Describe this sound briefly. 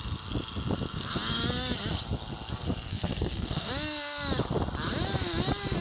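Chainsaw making the back cut through a maple trunk to fell it. It runs with a rapid rattling note whose pitch rises and falls a few times.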